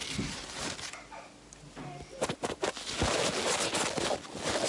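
Handling noise right at the microphone: rustling, clicks and scrapes as something soft is rubbed over the recording phone, starting about halfway in and getting busier toward the end.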